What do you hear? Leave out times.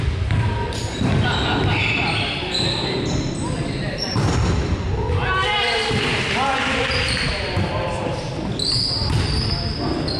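Volleyball being hit and bouncing on a wooden gym floor: repeated sharp thumps at irregular intervals, echoing in a large hall, over the chatter of players.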